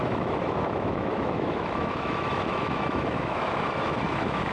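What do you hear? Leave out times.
McDonnell Douglas MD 902 Explorer twin-turbine NOTAR helicopter flying overhead, its five-bladed main rotor and turbines making a steady, continuous noise.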